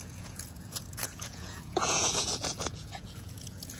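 Small puppies scuffling and mouthing close by in grass and dry leaves: soft rustles and light ticks, with a louder rustle lasting just under a second about two seconds in.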